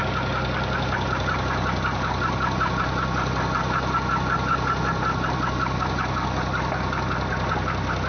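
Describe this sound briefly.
Ghazi diesel tractor engine running steadily with a fast, even rhythm, driving a tubewell pump through its PTO shaft and a flat belt over a large pulley.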